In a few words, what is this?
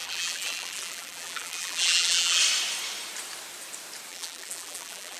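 spoon scraping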